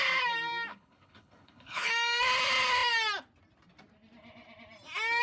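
A Boer goat bleating loudly three times, each cry about a second long, while it is held and given an injection in its side.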